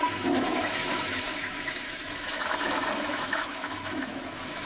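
Toilet in a restroom stall flushing: a rush of water that starts suddenly and slowly fades away.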